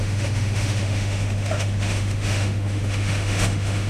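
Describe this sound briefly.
A steady low electric hum under a constant hiss, with a plastic bag of water and fish fry being handled.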